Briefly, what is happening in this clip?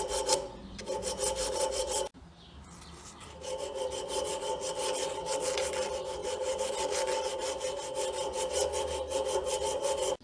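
A strip of abrasive cloth is pulled quickly back and forth around a bronze rod held in a vise.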